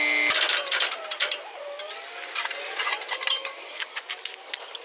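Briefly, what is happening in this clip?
Metal-on-metal clinking and tapping of hand tools on the steel hub of a road roller's vibration drum.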